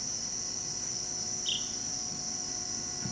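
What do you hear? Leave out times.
Steady high-pitched insect chorus, like crickets trilling without a break, with short faint chirps and a few soft clicks now and then.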